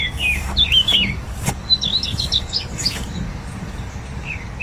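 Songbirds singing in blossoming trees: a busy run of quick chirps and short whistled, warbling phrases, over a low rumble on the microphone. The sound cuts off suddenly at the end.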